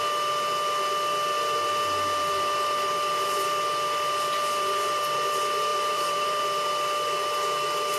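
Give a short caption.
Protem US 150 pipe bevelling machine running.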